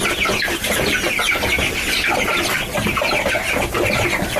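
A flock of young chickens peeping: many short, high, falling calls overlapping, several a second.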